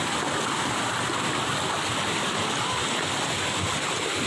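Steady rush and splash of pool water, without a break.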